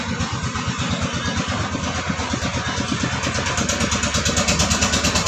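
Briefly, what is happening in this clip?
A small engine running with a steady, rapid putter that grows gradually louder.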